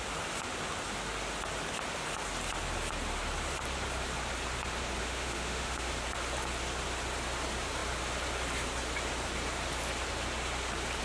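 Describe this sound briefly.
Knife chopping onion on a wooden cutting board.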